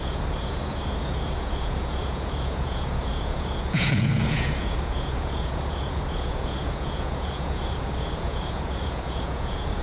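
Crickets chirping steadily, about two chirps a second, over a low steady hum, with a short knock about three and a half seconds in and a fainter one just after.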